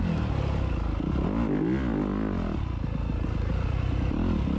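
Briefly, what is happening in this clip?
A 2017 Yamaha YZ250F's single-cylinder four-stroke engine revving up and down as the dirt bike is ridden hard, its pitch rising and falling again and again with the throttle, heard close up from on the bike.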